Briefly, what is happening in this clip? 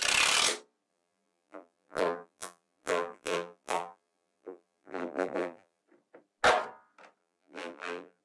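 Small magnet balls clicking sharply together as slabs of them are pressed onto a stack, in irregular bunches of clicks.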